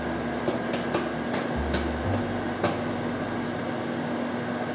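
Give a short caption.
Microwave oven running with a steady hum while a bag of microwave popcorn pops inside.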